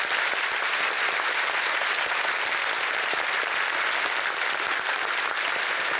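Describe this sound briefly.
Theatre audience applauding, with the cast on stage clapping along: dense, steady clapping that starts at once and holds evenly throughout.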